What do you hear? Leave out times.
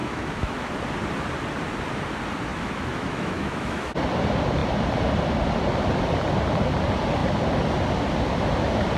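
Rushing floodwater of a swollen river in flood.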